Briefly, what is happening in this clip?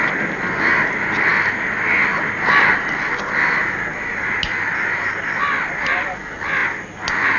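Crows cawing.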